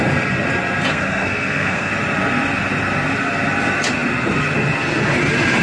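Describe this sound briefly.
Borewell drilling rig's motor running steadily, with metal clanks from the drill pipe being worked at the rig's clamp.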